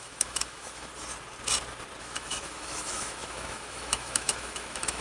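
Light metallic clicks and scraping of a thin steel oil-control-ring rail being spiraled by hand into its groove on a Harley Knucklehead piston, a scattered dozen small ticks over a low steady hum.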